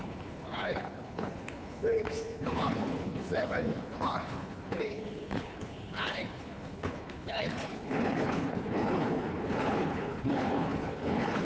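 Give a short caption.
Sneakers landing on a tiled hall floor in scattered thuds as a boy jumps through a footwork drill, mixed with indistinct voices.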